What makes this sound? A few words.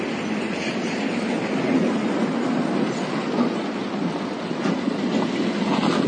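river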